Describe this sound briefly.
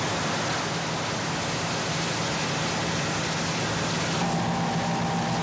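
Fireground noise: the steady rushing of heavy hose streams falling as spray, over the drone of fire apparatus engines and pumps, with a steady hum and a thin whine.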